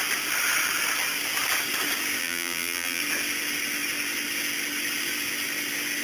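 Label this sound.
background noise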